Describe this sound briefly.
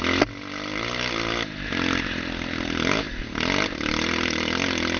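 Honda CRF230 trail bike's single-cylinder four-stroke engine revving up and down under throttle, with rattling and scraping from the bike over rough ground.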